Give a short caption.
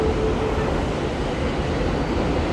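Steady hum and rumble from a stationary Odakyu 30000 series EXE train, its onboard equipment running while it stands at the platform.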